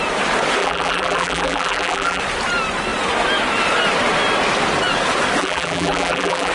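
Surf washing onto a shore in a steady rush, with faint high chirps over it. It fades and cuts off shortly before the end.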